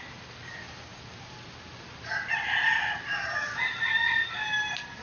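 A rooster crowing once, a pitched call lasting about two and a half seconds that starts about two seconds in. A single sharp click follows just after it.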